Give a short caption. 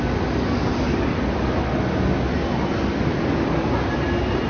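Indoor shopping-mall ambience.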